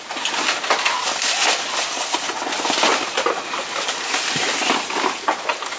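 Fishing rod, reel and fabric rod bag being handled: irregular light clicks and rustles.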